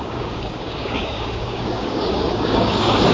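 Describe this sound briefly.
Sea waves breaking and washing against shoreline rocks, with wind buffeting the microphone.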